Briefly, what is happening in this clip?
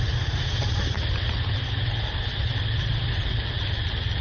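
Steady low rumble and high hiss of outdoor background noise.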